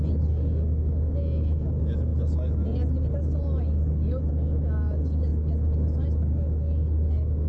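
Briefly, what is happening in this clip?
Steady low drone of a Volkswagen Kombi's engine and road noise, heard from inside the cabin while it drives along, with voices talking over it now and then.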